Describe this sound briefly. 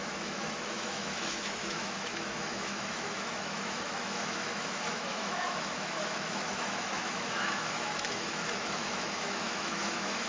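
Steady mechanical hum like traffic or a motor.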